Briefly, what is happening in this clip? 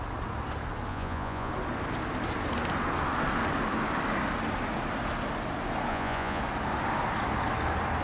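City road traffic on a multi-lane avenue: a steady wash of car and bus tyre and engine noise that swells a few times as vehicles pass.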